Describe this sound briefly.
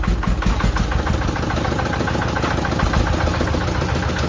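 Single-cylinder diesel engine of a công nông farm truck running with a steady, rapid chugging.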